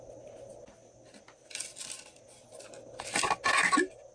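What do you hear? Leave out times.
Many short clicks and soft sticky pops as slime shapes are pressed out of a mold tray and dropped onto glossy slime in a glass dish.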